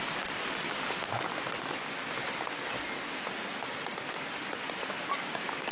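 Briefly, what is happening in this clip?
Steady rain pattering, with many small drop ticks.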